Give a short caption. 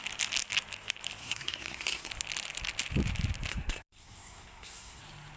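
Thin plastic wrapping on Kleenex tissue packs crinkling and crackling as it is handled and opened.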